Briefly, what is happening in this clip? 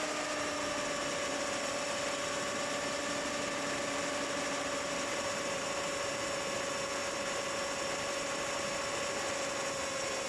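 Electric motor and propeller of a HobbyZone Firebird Stratos RC plane whining steadily in flight, picked up by the camera riding on the plane.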